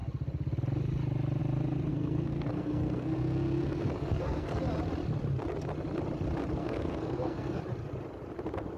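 Car engine running under way with road and wind noise. Its note rises between about a half and three and a half seconds in as the car speeds up.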